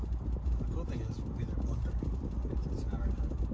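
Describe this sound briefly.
Cabin noise of a car driving on a highway: a steady low rumble of engine and tyre noise on the road.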